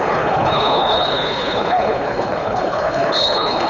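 Crowd chatter in a large gymnasium, many voices talking at once, with a dull thump about half a second in and a faint, steady high tone lasting about a second.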